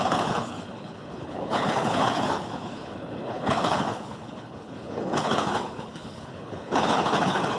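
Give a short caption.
Intermodal freight train passing at close range.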